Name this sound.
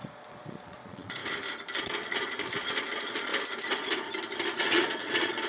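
metal gate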